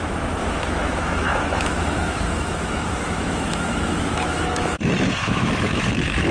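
A steady, distant rumble of diesel rail traffic with outdoor ambience. About four and a half seconds in, the sound cuts abruptly to a louder, uneven rumble that keeps rising: an approaching WDP4D diesel locomotive, whose EMD two-stroke V16 engine drones as it nears.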